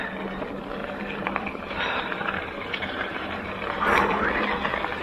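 Electric mountain bike rolling over a dirt and gravel trail: steady tyre noise on the dirt with scattered small clicks and rattles from the bike, over a faint steady hum. The noise swells briefly about three and a half seconds in.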